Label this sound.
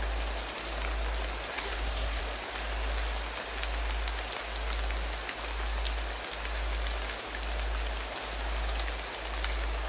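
rain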